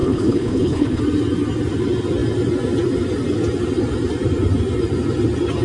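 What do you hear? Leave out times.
Steady low roar of a gas burner firing under a wok of frying oil, even and unbroken throughout.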